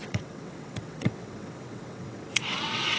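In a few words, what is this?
electric screwdriver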